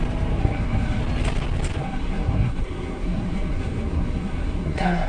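Cabin noise inside a moving TransJakarta city bus: steady low engine and road rumble. A short high tone sounds near the end.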